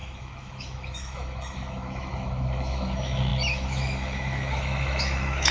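Birds chirping outdoors in scattered short calls, over a steady low background hum that grows louder toward the end.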